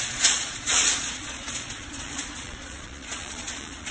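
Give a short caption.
Masking tape and masking paper being handled on a panel: irregular crackling and rustling.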